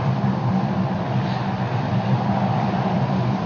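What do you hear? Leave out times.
Steady drone of a C-130 Hercules transport plane's four turboprop engines.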